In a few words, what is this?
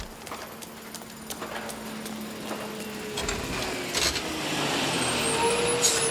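car horn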